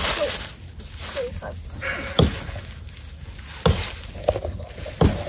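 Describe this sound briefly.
A small hatchet chopping into a standing tree trunk.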